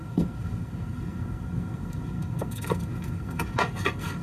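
Metal cover plate being worked loose and lifted out of an amplifier chassis: scattered sharp metallic clicks and knocks, the loudest nearly four seconds in.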